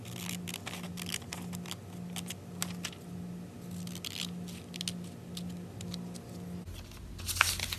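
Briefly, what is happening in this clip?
Scissors cutting out a paper pattern piece: a run of irregular snips with paper rustling and crinkling as the sheet is turned and handled.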